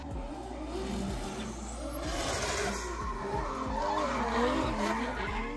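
Drift car sliding on asphalt: the engine revs rise and fall while the spinning rear tires skid and squeal, loudest in the middle and later part.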